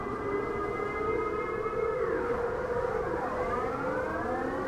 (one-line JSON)
{"title": "Den Haag, Valkenboslaan 250, Sirens test", "date": "2011-02-07 12:00:00", "latitude": "52.07", "longitude": "4.28", "timezone": "Europe/Amsterdam"}